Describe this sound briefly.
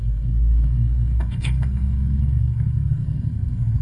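Four-wheel drive driving along a dirt track, heard from inside the cab: a steady low rumble of engine and tyres.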